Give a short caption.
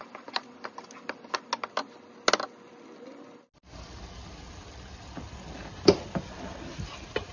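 A wooden spoon stirring and scraping a fava-bean, tomato and onion mixture in a frying pan, with a faint sizzle and repeated sharp taps and clicks of the spoon against the pan.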